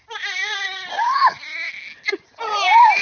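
Newborn baby crying in two long wails, each rising and then falling in pitch, with a short break between them a little under two and a half seconds in.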